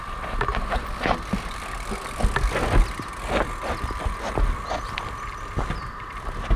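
Mountain bike clattering over a rocky trail: irregular sharp knocks and rattles from the bike, over a steady high hum.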